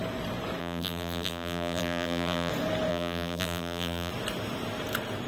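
Fingers squishing and mixing biryani rice and meat on a plate, with scattered light clicks, over a steady background hiss.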